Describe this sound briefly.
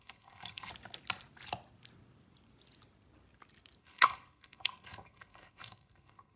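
Clear slime being pressed and squeezed by hand, making irregular wet clicks and pops in clusters with short silences between.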